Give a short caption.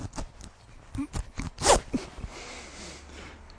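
Life jacket being fastened.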